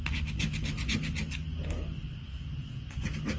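A coin scratching the latex coating off a Cashword scratchcard in quick back-and-forth strokes: one run early on, a short pause, then a second run starting about two and a half seconds in.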